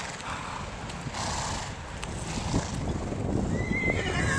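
Horses of a loose herd moving about, with hoofbeats and low thuds on the ground. Near the end a horse whinnies: a high call that wavers up and down.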